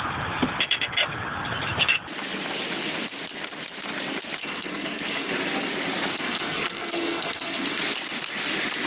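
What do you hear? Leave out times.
Irregular metallic clicks and clinks of a box-end wrench and fingers working the nut on a 2008 Mazda3's battery hold-down strap, loosening it, over a steady hiss.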